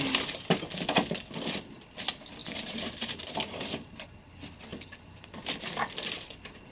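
Plastic packaging being handled and pulled: crinkling with irregular small clicks and ticks, a brighter rustle about half a second in.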